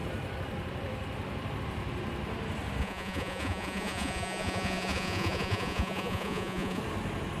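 Steady engine rumble from a running motor vehicle, even throughout and slightly louder in the middle.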